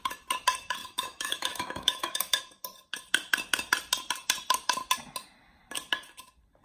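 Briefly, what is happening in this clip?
Opened tin tuna cans clinking and scraping as the tuna is knocked and scraped out of them into a glass bowl: quick runs of metallic taps with a ringing tone from the can.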